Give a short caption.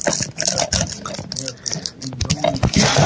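Cellophane shrink-wrap on a DVD case being picked at and torn off by hand: faint, irregular crackling and small rips.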